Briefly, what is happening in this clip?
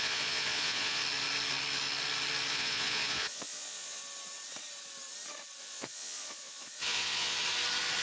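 Angle grinder with a sanding disc spinning and grinding rust off steel, in several edited stretches, loud and dense with a steady motor hum underneath.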